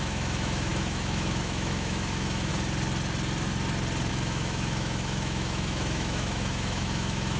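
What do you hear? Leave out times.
All-terrain vehicle's engine running steadily as it drives along a muddy, rutted track, heard from inside its cab: an even, unbroken engine note.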